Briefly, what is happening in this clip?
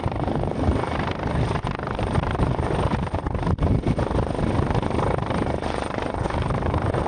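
MH-139A Grey Wolf helicopter hovering low, its twin turboshaft engines and rotor running steadily, with a thin, high steady whine over the rotor noise.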